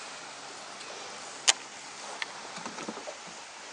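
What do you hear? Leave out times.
Shimano Calcutta Conquest BFS baitcasting reel and rod handled while a jerkbait is worked.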